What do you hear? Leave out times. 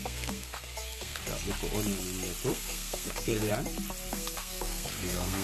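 Food sizzling in a frying pan while it is stirred, the utensil scraping and clicking against the pan over a steady hiss of frying.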